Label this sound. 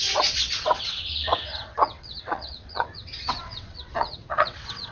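chicken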